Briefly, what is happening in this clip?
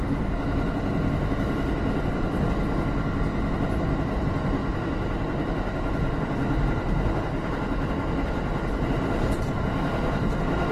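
Electric train running at speed, heard from inside the rear cab: steady wheel-and-rail rumble with a fixed machinery whine.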